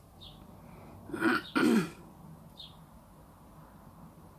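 A woman clearing her throat: two short bursts close together, about one and a half seconds in.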